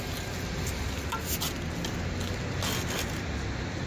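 Steady low rumble of road traffic, with a few faint clicks from bricklaying work about one and a half seconds in and again near three seconds.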